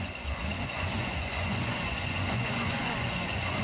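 Newly built 350 cubic-inch Chevy V8 marine inboard idling with an uneven low throb and a thin steady whine over it. The owner judges it to be running rich, with the idle needing adjustment.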